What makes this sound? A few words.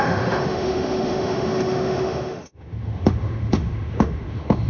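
blacksmith hammer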